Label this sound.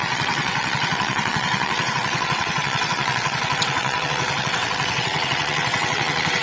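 power tiller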